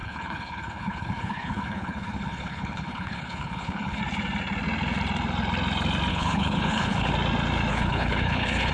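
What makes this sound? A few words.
tractor engine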